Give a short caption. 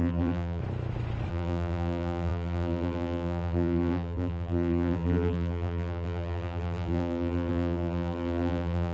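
Engine of a handlebar-steered off-road vehicle under way, its pitch rising and falling repeatedly as the throttle opens and closes, over a constant rushing noise.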